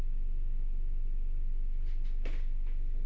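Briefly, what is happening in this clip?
ER2 electric train running, a loud steady low rumble heard from inside the carriage.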